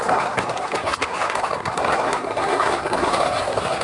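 Plastic toy dump truck pushed across rough concrete, its hard plastic wheels rolling with a steady rattle, with a few sharper clicks near the start and about a second in.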